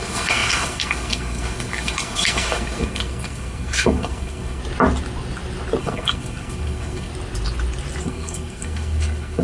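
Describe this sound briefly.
Dachshund chewing and biting raw chicken, with irregular crunches spread through.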